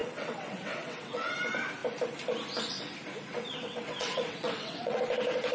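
Animal calls in the open air: scattered short calls with a few rising cries, then a fast run of about a dozen rapid pulsed calls near the end, over faint background voices.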